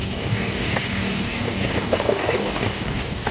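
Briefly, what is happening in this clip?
Wind buffeting the microphone over the steady rumble and hiss of a rain-wet street, with a few brief knocks.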